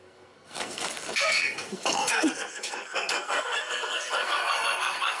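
A house cat hisses and lets out a short falling yowl at a stuffed bobcat, a defensive threat at what it takes for a rival cat, followed by people laughing.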